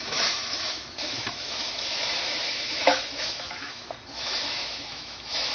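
A rake scraping and rustling through a thick layer of dry fallen leaves on bare ground: a crackly rustle that swells with each stroke at an uneven pace.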